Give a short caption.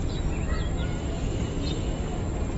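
Birds chirping in short calls over a steady low outdoor background hiss.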